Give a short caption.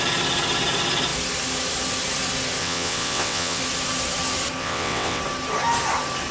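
Mazak Variaxis 630-5X II T five-axis machining centre cutting metal: steady machining noise with whining tones from the spindle and drives that switch to new pitches several times as the cuts change from milling to turning and boring.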